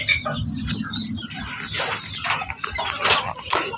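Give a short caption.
Domestic chickens clucking on and off in a yard.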